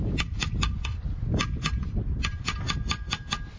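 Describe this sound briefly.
A steel brick trowel tapping bricks down into fresh mortar.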